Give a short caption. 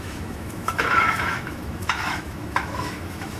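Spatula scraping and knocking against a frying pan and a steel pot in a few short clattering bursts.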